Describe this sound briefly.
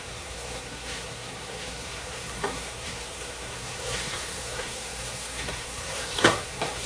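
Raw rice being stirred in hot oil in a metal pot with a wooden spatula: a faint sizzle with scattered scrapes and knocks of the spatula against the pot.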